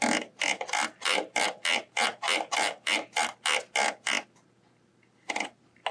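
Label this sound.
control knob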